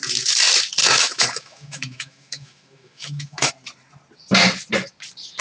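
Trading cards being handled and sorted by hand: a quick run of papery swishes as cards slide against each other early on, scattered light ticks as they are shuffled through, and another brisk swish about four and a half seconds in as cards are laid down on the glass counter.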